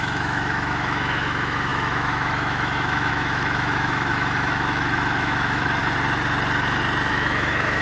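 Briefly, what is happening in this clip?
Small engine of a walk-behind power tiller running steadily under load as it tills the soil, slowly growing louder.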